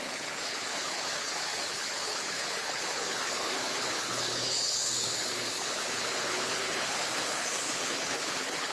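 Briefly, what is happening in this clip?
OO gauge model trains running on the layout's track: a steady whirr and rattle of motors and wheels on rails.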